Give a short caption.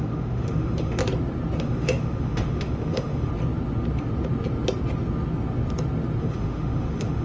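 Light, irregular metallic clicks and ticks of a screwdriver and small open-end wrench against the steel gib adjusting screw and lock nut of a Linotype knife block as the lock nut is tightened, over a steady low hum.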